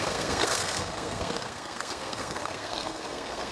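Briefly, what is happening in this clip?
Skateboard wheels rolling over rough street pavement, a steady gritty noise.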